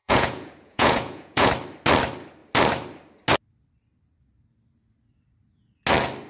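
Glock 17 pistol firing 115-grain Blazer 9mm rounds: five quick shots a little over half a second apart, each ringing off, then a sixth cut short. After a pause of about two and a half seconds, one more shot that cuts off abruptly.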